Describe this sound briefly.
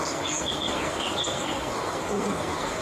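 Small birds chirping and twittering: many short, high chirps scattered throughout over a steady low hiss.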